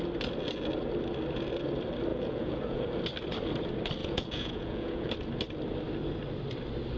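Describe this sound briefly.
A 5-inch gauge Maxitrak Planet battery-electric locomotive running along loose track, its wheels clicking and clattering over the unjoined rail ends above a steady running noise.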